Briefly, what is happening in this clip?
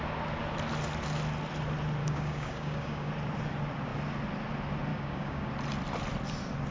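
A steady low hum over a continuous rumbling hiss.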